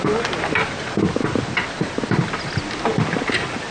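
Horse walking along a dirt track pulling a loaded cart: light clip-clop of hooves, irregular knocks a few times a second.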